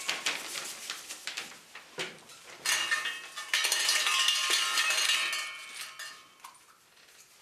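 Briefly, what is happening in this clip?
Draw lots being stirred around inside a silver metal trophy cup.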